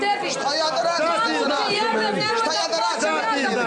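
Several people talking over one another in a heated argument, their voices overlapping throughout.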